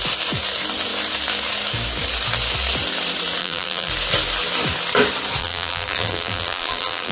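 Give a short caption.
Crab meat filling sizzling in a frying pan with a steady hiss, stirred with a wooden spatula that scrapes and knocks against the pan now and then.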